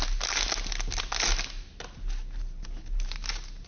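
Foil wrapper of a Panini Select football card pack crinkling and tearing as it is opened, busiest in the first two seconds. Then quieter rustling with a few light clicks as the cards are slid out.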